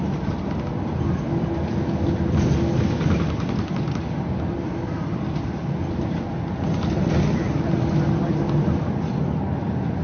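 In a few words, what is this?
bus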